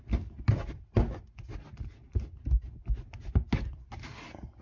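Metal pastry blender chopping butter and shortening into flour in a bowl, its blades knocking against the bottom of the bowl in quick, uneven strokes, about two or three a second. The fat is being cut in to pea-sized crumbs for biscuit dough.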